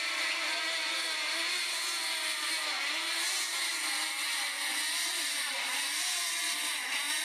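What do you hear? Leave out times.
Propellers of a small DJI quadcopter drone whining close by as it descends to land, the pitch of the whine wavering up and down as the motors adjust.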